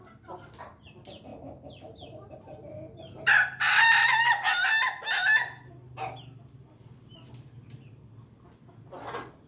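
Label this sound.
rooster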